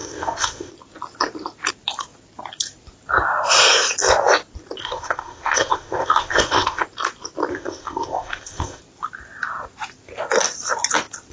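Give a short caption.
Close-up mouth sounds of someone chewing spicy mala tteokbokki with fish cake and sliced meat: wet smacking and small clicks, with a few longer, noisier mouthfuls.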